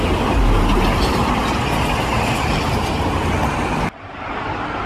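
Road traffic on a busy multi-lane street: cars passing close by, an even rush of noise with a heavy low rumble, loudest about a second in. About four seconds in it cuts off abruptly to a quieter traffic hum.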